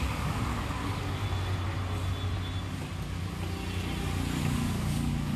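A motor vehicle's engine running nearby, a steady low rumble whose pitch shifts about two thirds of the way through.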